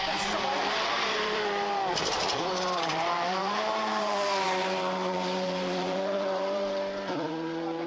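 Volkswagen Polo GTI R5 rally car's turbocharged four-cylinder engine at high revs through a gravel corner. Its note dips and climbs again about two seconds in, with a rattle of gravel, then pulls on steadily, with a gear change near the end.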